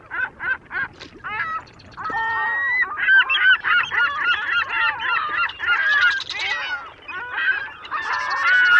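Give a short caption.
A flock of geese honking, many calls overlapping in a continuous din.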